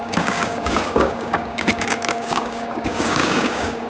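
Cardboard box being opened by hand: the lid and flaps pulled open, with short rustling scrapes of cardboard and a string of small clicks and knocks. A steady low hum runs underneath.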